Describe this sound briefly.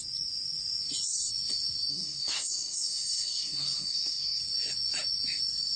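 Crickets chirring steadily, with irregular sharp clicks and crackles scattered throughout.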